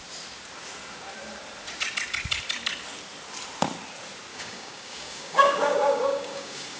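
French bulldog puppy giving two short, high-pitched barks near the end. There is a single thump about three and a half seconds in, as a ball is kicked.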